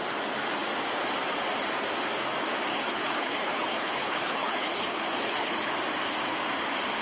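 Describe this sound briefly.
A freight train of tank cars rolling steadily past, a loud, even noise of steel wheels on the rails.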